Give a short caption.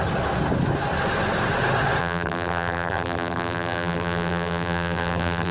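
Skoda 706 RT diesel engine of a 1977 Jelcz 272MEX city bus idling, heard from inside the bus.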